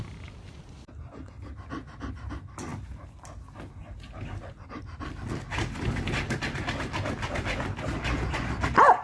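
Dog panting rapidly and steadily, then two loud barks near the end.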